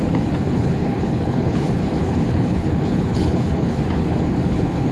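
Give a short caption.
Quick runs of light clicks from repeated presses on a Honeywell VisionPRO 8000 thermostat's touchscreen arrow buttons as a password digit is stepped up: about seven in a row, a few single ones.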